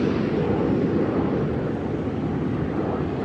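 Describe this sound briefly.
Engine rumble of aircraft in an air-show flypast, fading as they fly away.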